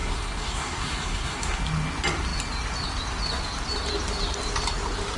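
Fish curry gravy bubbling at a boil in a pan, a steady hiss with many small pops. One sharp click about two seconds in.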